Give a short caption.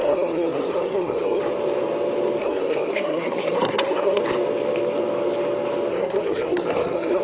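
A miniature pinscher making play noises while tugging at a towel, over a steady unbroken hum.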